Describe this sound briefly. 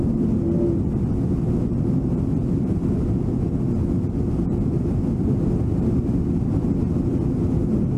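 Whitewater rushing steadily over a river falls, a loud, deep, unbroken rush.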